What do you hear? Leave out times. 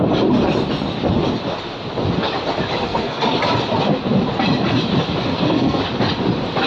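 Passenger express train running on track, heard from beside the coach, with its wheels clattering in an irregular string of clicks and knocks over rail joints and points.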